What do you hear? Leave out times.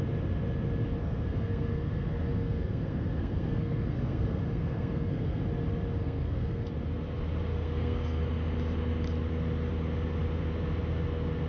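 Steady cabin noise of an Airbus A319 jet airliner in flight: engine drone and rushing air, heard from a window seat over the wing.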